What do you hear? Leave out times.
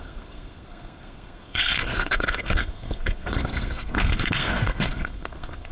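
Horse's hooves striking a wet paved lane, heard from the saddle.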